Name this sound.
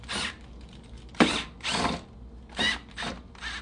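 power drill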